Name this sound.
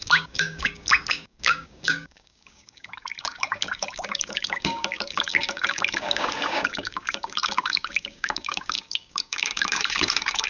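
water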